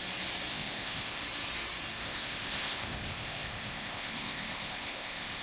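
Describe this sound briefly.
Water poured in a steady stream into a pan of stew to cover it, a continuous splashing hiss that starts suddenly.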